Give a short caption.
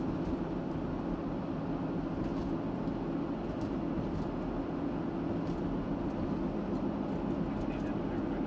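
Steady road and engine noise of a car driving at speed, heard from inside the cabin, with a few faint clicks.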